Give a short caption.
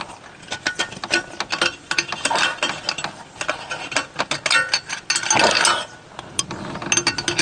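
Metal wrench clicking and clinking on the nuts that hold the clutch fan to the water pump pulley, as the nuts are undone.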